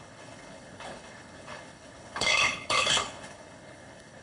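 A metal spoon scraping and clinking against a stainless steel pan as dumplings are spooned out into a bowl: a few faint knocks, then two short, ringing clinks about half a second apart.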